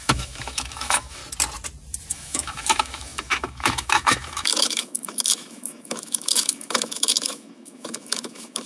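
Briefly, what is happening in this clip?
Plastic clicks and rattles of a Toyota Corolla's manual climate-control knobs, including the broken air-vent direction knob, being turned and pulled by hand, over a low steady hum.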